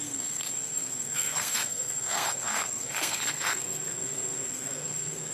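Steady high-pitched drone of insects, with a few brief rustles in the middle as monkeys move on dry leaf litter.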